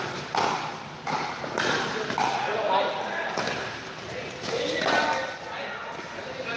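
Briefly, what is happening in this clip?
Pickleball paddles hitting a hard plastic ball in a rally, with the ball bouncing on the court.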